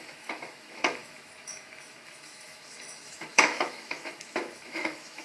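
Dried red chillies frying in a little hot oil in a small saucepan, with faint sizzling and crackling. A few sharp metal clinks and knocks of the pan come through; the loudest is about three and a half seconds in.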